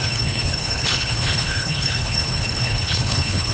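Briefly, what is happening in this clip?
Outdoor ambience at a forest pond: a steady high whine over a low rumble.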